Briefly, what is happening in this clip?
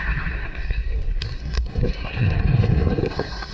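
Seawater sloshing and gurgling around a camera held at the surface on a pole as it dips under and comes back up, with a steady low rumble.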